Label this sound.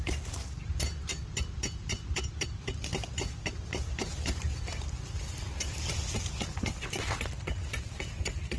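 tool strikes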